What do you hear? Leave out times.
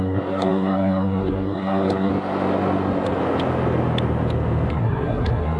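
Motorcycle engine running while riding.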